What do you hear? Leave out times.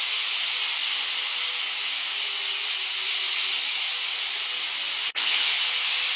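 Model trains running on a layout's elevated slab track: a steady, hiss-like whirr of motors and wheels on the rails, with a faint wavering hum underneath.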